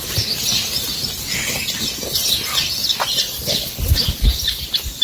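Flock of White Dorper sheep moving over stony ground, their hooves scuffing and clicking, with faint bird chirps. A few low thumps come about four seconds in.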